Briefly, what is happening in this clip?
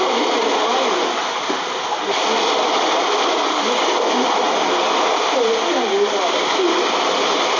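Steady rush of running water, with faint voices chattering underneath.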